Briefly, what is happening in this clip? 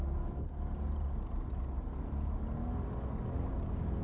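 Snowmobile engine running, its pitch wavering up and down with the throttle.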